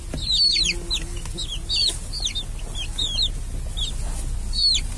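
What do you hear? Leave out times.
Domestic chicks peeping.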